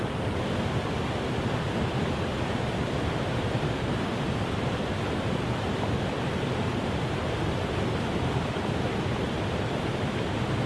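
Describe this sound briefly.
Waterfall pouring over rock ledges: a steady, even rush of white water with no breaks.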